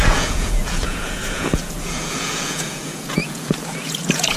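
Water sloshing among shoreline rocks, louder at first, with a few sharp knocks about one and a half, three and three and a half seconds in as a fishing rod is picked up off the rocks.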